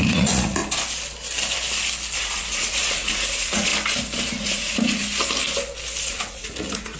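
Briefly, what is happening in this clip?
Wet bathroom washbasin being scrubbed by hand with a soapy sponge and wiped with a cloth: rubbing and wiping noise with scattered knocks against the basin.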